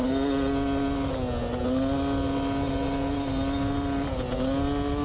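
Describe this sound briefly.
Beta 300RR two-stroke enduro motorcycle engine revving under way, its pitch climbing and dropping again and again as the throttle opens and closes. Wind rush sits beneath it.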